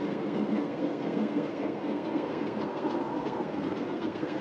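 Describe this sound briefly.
Farm tractor engine rattling steadily as it tows a loaded trailer along a dirt road.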